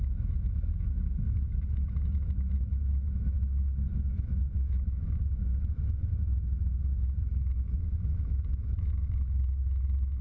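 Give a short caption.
Christen Eagle biplane's piston engine and propeller running steadily while the plane taxis, a constant low-pitched drone.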